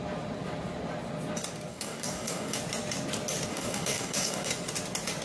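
Wire whisk beating mayonnaise in a bowl, its wires clicking against the bowl's side in a quick, uneven rhythm from about one and a half seconds in. This is the final beating that brings the mayonnaise to a thick emulsion.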